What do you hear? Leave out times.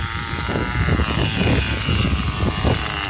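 Small nitro engine of a 1/10 RC touring car idling steadily.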